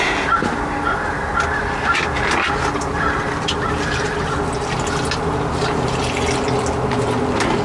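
Water poured onto the soil of a potted plant, with a few light knocks and a faint steady hum underneath.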